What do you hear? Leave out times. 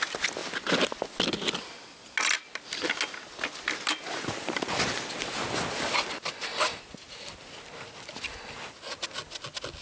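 Handling noise from unpacking a rifle from a foam-lined hard case: irregular clicks, knocks and rattles of metal and plastic parts, with short scrapes.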